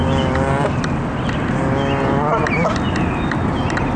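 Canada geese calling: a drawn-out, even-pitched adult call at the start and a second one in the middle that rises at its end, over faint high peeps from the goslings.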